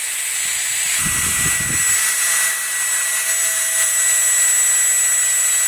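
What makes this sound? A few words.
rotary tool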